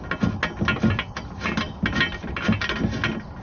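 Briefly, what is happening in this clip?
Socket ratchet clicking in short irregular runs as a 15 mm bolt for a Steeda jacking rail is worked into the car's underbody.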